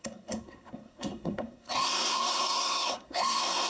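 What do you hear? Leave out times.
Bosch cordless screwdriver running in three short bursts, a steady whine that rises as it spins up and drops as it stops, backing out small screws. A few light clicks of handling come before the first burst.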